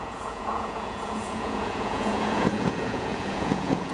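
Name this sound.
train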